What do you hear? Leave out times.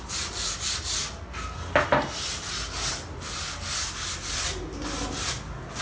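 Wooden floor plank being rubbed and sanded by hand with a small block in quick repeated back-and-forth strokes, with a couple of sharper wooden knocks in between.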